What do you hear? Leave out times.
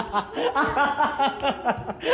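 Hearty laughter.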